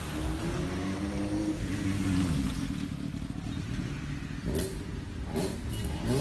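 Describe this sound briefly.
Cars and a motorcycle revving and driving off one after another, with engine pitch rising and falling over and over.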